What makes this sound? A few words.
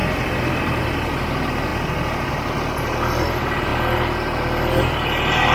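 snowmobile engine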